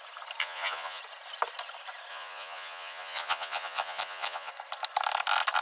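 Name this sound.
plastic bottle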